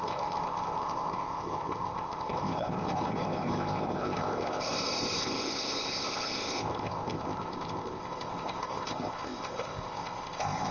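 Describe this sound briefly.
Scuba diver breathing through a regulator, heard underwater.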